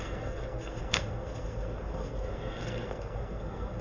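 Trading cards being slid and flipped through by hand, faint, with one sharp tick about a second in, over a steady low hum.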